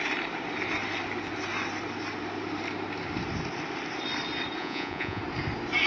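Steady outdoor background rumble with faint voices. Near the end a loud, drawn-out call held on one pitch begins.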